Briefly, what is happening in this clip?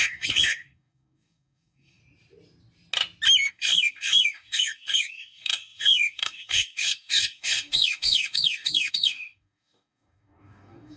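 Common myna singing in five bouts of rapid, harsh repeated notes.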